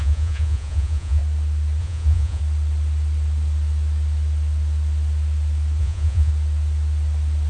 Sound effects > Animals
Cat-flap 4
Subject : Date YMD : 2025 September 04 Location : Gergueil 21410 Bourgogne-Franche-Comté Côte-d'Or France. Hardware : DJI Mic 3 TX. Onboard recorder "Original" / raw mode. Weather : Processing : Trimmed and normalised in Audacity.
cat, cat-flap, 21410, door, France, pet-door, omni